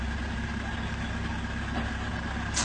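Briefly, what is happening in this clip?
Heavy tanker truck's engine running steadily at low revs as it inches round a tight turn.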